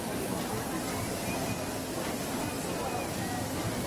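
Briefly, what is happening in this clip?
Busy street ambience: a steady din of many indistinct voices mixed with traffic noise.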